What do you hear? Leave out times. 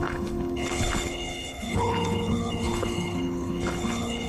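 Mosquitoes whining in flight: a steady buzzing hum of several tones that shift in pitch now and then, with a few light clicks.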